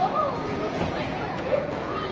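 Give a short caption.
Children's voices chattering and calling out over the steady background hubbub of a large indoor public hall.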